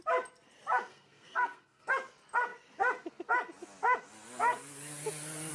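A dog barking rapidly and repeatedly, about two sharp barks a second, at a weed eater. Near the end the barking stops as the weed eater's motor runs up with a steady hum and a high whirring hiss.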